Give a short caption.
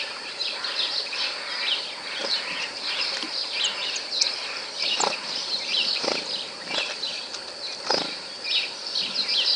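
Many small songbirds chirping and twittering without pause, with a few short soft knocks in between.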